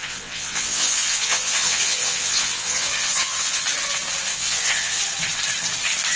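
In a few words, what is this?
frying oil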